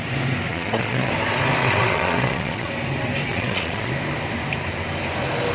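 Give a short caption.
Steady low drone of a running engine in the background, with a few faint metallic clicks as a new brake pad is set into the caliper bracket.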